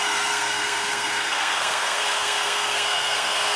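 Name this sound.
hair dryer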